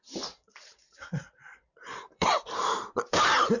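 A man coughing: a few soft breathy sounds, then two loud, harsh coughs in the second half.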